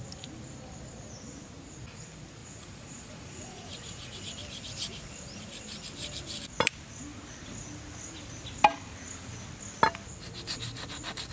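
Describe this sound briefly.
Chef's knife working through raw stingray flesh on a wooden chopping block: occasional single knocks of the blade on the wood.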